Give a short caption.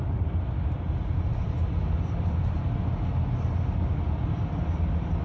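Steady engine and road noise inside a marshrutka minibus cruising along a highway, mostly low-pitched and constant in level.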